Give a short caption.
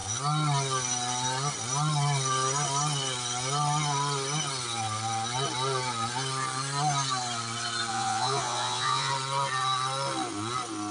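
Gasoline chainsaw cutting along a log to saw planks.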